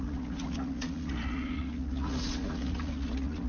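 A steady low motor hum aboard a fishing boat, with wind rumbling on the microphone and a few light clicks and knocks.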